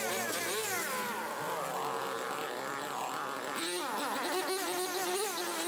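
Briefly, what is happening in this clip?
Handheld two-stroke brush cutters running, their engine pitch rising and falling as the blades bite into dense grass.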